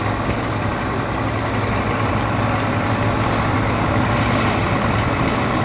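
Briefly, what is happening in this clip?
An engine idling: a steady low drone with a constant hum.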